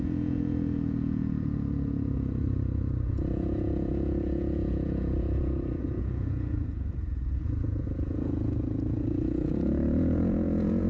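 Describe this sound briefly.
Dirt bike engine running hard while being ridden.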